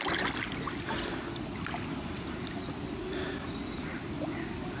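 Small splashes and lapping of lake water at the shoreline: one sharper splash just after the start, a few fainter ones around two seconds in.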